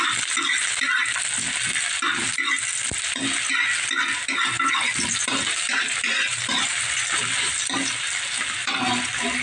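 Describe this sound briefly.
Sliced onions and chopped garlic sizzling in hot oil in a metal pan, with a metal spatula scraping and stirring across the pan's surface. The sizzle is a steady hiss, broken by many small scrapes and taps.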